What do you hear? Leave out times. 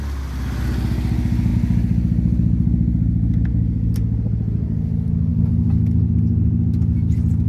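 VW Polo 86C's 1.4 16V AFH four-cylinder engine on Keihin FCR41 flatslide carburettors idling steadily.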